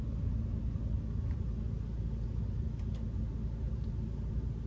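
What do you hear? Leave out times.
Car driving on a wet road, heard from inside the cabin: steady engine and tyre rumble.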